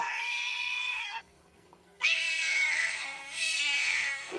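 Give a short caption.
Cat yowling in long, drawn-out cries, about four of them with short breaks between: a cat in pain crying out even as it keeps eating a treat.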